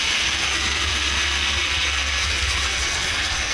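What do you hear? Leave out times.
Go-kart engine running under the driver.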